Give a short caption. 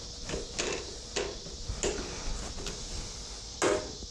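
Metal lathe: handling clicks and knocks as the part is seated in the collet.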